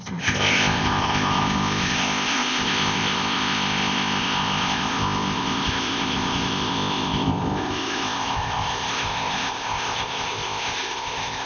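Handheld electric power tool starting up and running steadily under load on metal, its motor pitch rising and falling repeatedly from about seven and a half seconds in.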